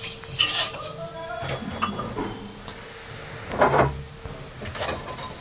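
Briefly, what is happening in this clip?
Crickets chirring steadily in the background.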